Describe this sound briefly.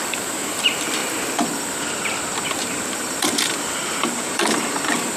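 Light clicks and knocks of an old electrical receptacle and its wires being worked loose and pulled out of a plastic outdoor box.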